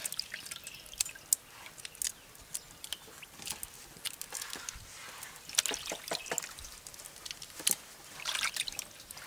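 Scattered small wet clicks and drips as raw shrimp are peeled and deveined with a small knife over a metal colander.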